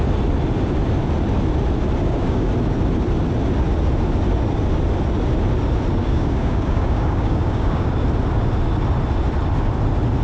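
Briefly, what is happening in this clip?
A car driving along the road, its engine and tyres making a steady, even rumble of road noise.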